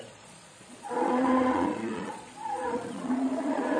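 Dairy cow mooing: one long call starting about a second in, then a second long call that rises slightly in pitch near the end.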